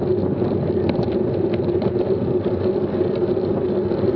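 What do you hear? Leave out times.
Steady wind and road noise on a bicycle-mounted camera riding uphill at about 13 mph.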